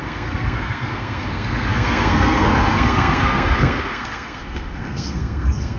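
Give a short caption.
Outdoor background noise.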